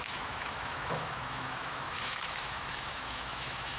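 Boneless chicken thighs sizzling on a hot gas grill grate as they are turned with metal tongs, with a few light clicks of the tongs against the grates over a steady hiss.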